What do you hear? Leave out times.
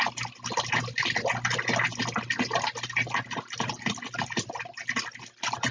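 Water jets of two small tabletop fountains splashing and pattering back into their plastic basins: a steady, dense splashing with a low hum underneath.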